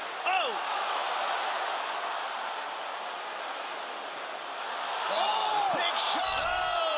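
Arena crowd noise with loud shouting voices over it, getting louder in the last few seconds; a sharp thud about half a second in.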